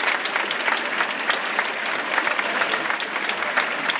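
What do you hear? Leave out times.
A large theatre audience applauding: dense, steady hand clapping that holds at an even level throughout.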